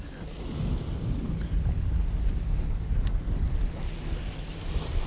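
Wind buffeting the camera microphone, a heavy, steady low rumble, with a single sharp click about three seconds in.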